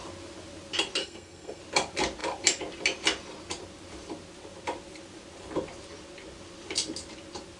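Irregular small metallic clicks and taps from a screwdriver and small fittings being worked in an electric motor's terminal box, coming in short clusters, over a faint steady hum.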